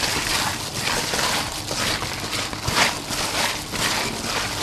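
A hand in a thin plastic glove tossing raw shell-on shrimp with chili powder in a stainless steel bowl: the glove crinkles and the shells rustle and squish against the metal in a quick run of repeated strokes.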